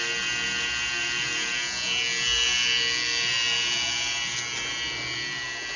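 Electric tattoo machine buzzing steadily, easing off near the end.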